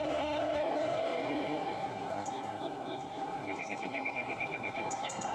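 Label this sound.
air pump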